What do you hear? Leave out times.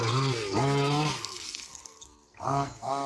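Modified 30.5cc two-stroke gasoline engine of an HPI Baja 5B RC car, revved in about a dozen short full-throttle bursts as it is driven.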